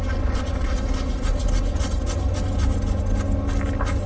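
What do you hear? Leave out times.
A ratchet and gloved hands working the bolt of an engine's front idler pulley.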